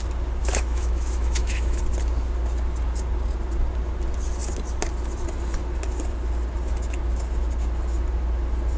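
Tarot cards being handled: a few sharp snaps of the deck being shuffled in the first couple of seconds, then softer sliding, rustling and tapping of cards on the tabletop as they are laid out and picked up.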